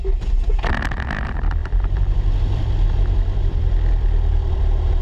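Piper Warrior's Lycoming O-320 four-cylinder engine running just after start: uneven for the first couple of seconds, then settling into a steady idle.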